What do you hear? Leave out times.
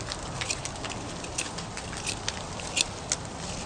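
Small campfire of sticks crackling: scattered, irregular sharp pops and snaps over a faint steady hiss.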